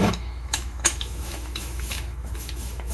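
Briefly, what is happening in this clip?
Rolling pin rolling out a folded, buttered block of puff pastry dough on a floured granite countertop: soft rubbing with a few sharp knocks.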